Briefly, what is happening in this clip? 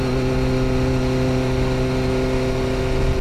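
Honda CBR400RR (NC23) 400 cc inline-four motorcycle engine and exhaust running steadily at cruising speed, heard through a helmet camera's bare microphone with wind noise.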